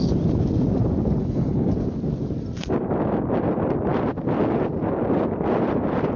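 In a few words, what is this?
tent fabric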